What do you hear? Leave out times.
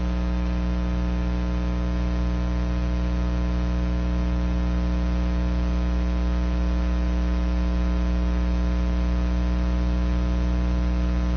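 Steady electrical hum with a layer of hiss, unchanging throughout. It is the noise of a silent film's transfer, with no locomotive sound on the track.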